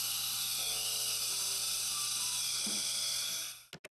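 Implant surgical drill handpiece turning a 3.5 mm Densah bur in the jawbone under saline irrigation: a steady high whirring hiss that stops abruptly near the end.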